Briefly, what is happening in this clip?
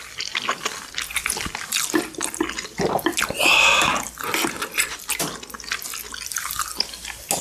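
Close-miked eating sounds: wet chewing and liquid sounds of beef short rib soup and glass noodles picked up with chopsticks, with irregular crunches and clicks throughout.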